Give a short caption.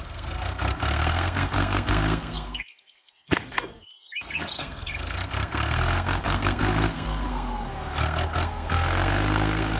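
Tractor engine running, with birds chirping.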